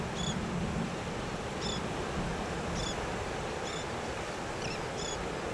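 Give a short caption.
Surf breaking and washing on a sandy beach, a steady wash of noise.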